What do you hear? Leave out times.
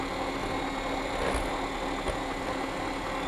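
Electric hand mixer running steadily, its beaters whisking egg yolks for a sponge cake batter in a glass bowl, with a stand mixer whipping egg whites to a foam alongside. An even motor whir with a light whine.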